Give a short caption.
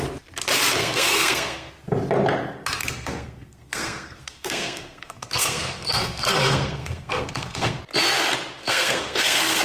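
A run of sharp clicks and clatters from handling a tool case's metal latch and tightening an adjustable circle hole cutter into a cordless drill's keyless chuck, with ratcheting clicks.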